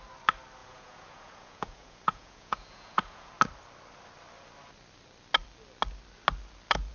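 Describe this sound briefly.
Hatchet chopping into wood on a log, shaping a pointed wooden stake.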